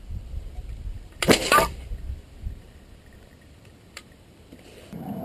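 Homemade PVC combustion potato cannon firing on starting-fluid vapour. A single loud, sudden bang comes about one and a half seconds in and trails off within half a second.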